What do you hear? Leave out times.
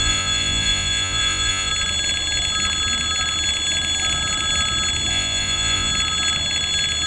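Russian level-crossing electric warning bell ringing continuously.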